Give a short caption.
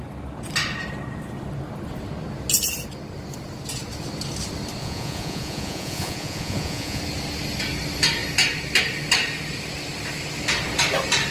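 Scattered sharp metal knocks and taps from work on welded steel box frames, including a quick run of several knocks.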